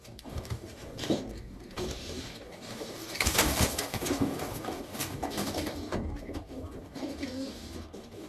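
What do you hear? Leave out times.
Domestic pigeons cooing inside a loft, a low cooing that goes on throughout.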